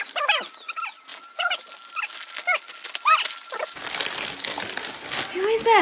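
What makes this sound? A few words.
wrapping paper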